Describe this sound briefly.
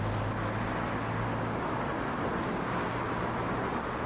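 Demolition excavator's diesel engine and hydraulics running steadily with a low drone that strengthens and eases as the crusher jaw works, over a wash of street traffic.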